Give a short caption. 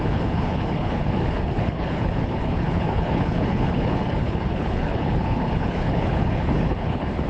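Bautek Skycruiser microlight trike's engine and propeller running steadily in flight, mixed with the rush of airflow over the microphone.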